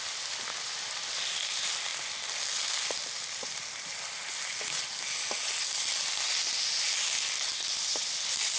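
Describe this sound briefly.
Vegetables and raw mutton pieces sizzling in hot oil in an iron kadai.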